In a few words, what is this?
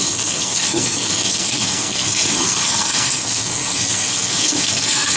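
water tap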